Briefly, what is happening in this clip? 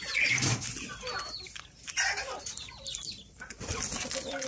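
Young chickens clucking while they peck dried corn kernels from an open hand.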